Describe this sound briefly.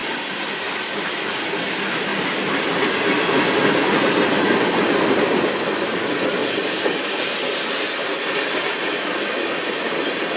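A freight train's cars rolling past close by: steel wheels clattering over the rail joints in a steady run, with some high wheel squeal.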